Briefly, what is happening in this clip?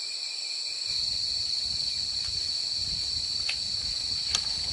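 A steady chorus of insects trills throughout.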